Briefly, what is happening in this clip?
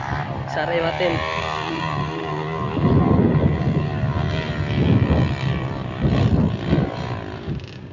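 Underbone motorcycle engines revving on a steep dirt hill climb, the pitch wavering and surging, mixed with people shouting.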